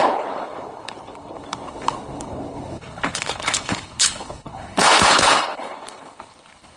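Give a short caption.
Pistol shots at an outdoor range.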